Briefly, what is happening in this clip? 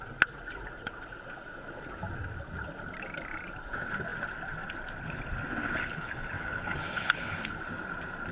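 Muffled underwater sound heard through a camera's waterproof housing.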